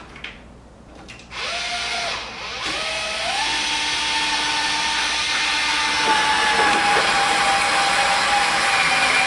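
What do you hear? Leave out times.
Cordless drill driving screws up into a car's front splitter: three short bursts, each with the motor whine rising as it spins up.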